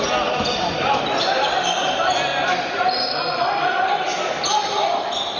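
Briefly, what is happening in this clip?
A basketball bouncing on a hardwood gym floor during live play, with short high sneaker squeaks and players' and coaches' shouts, all echoing in a large sports hall.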